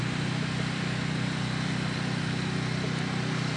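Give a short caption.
An engine running steadily at an unchanging pitch, a low even hum.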